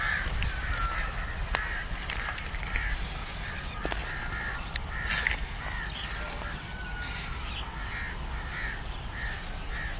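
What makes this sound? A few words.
bird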